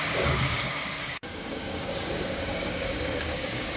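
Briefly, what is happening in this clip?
Bambu Lab P1P 3D printer running a print: steady fan hiss.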